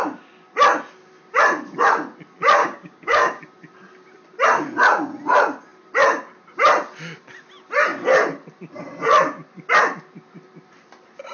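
Great Dane puppy barking in a long series of single barks, one or two a second, with a short pause about three and a half seconds in and the barking stopping near the end. Upset barking at a paper bag.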